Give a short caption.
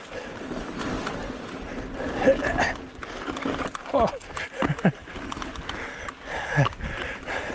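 Jamis Portal mountain bike ridden over rocky singletrack: tyres rolling and crunching over dirt and rock, with frequent knocks and rattles from the bike over the bumps, and wind noise on the microphone.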